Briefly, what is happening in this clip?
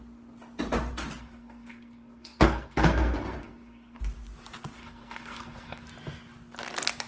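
Several dull handling thumps.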